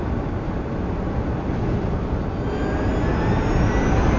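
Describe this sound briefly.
Steady road and tyre noise of a car driving at speed.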